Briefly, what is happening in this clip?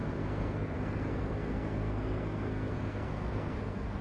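Bajaj Pulsar NS motorcycle's single-cylinder engine running under way at a steady cruise, mixed with road and wind noise.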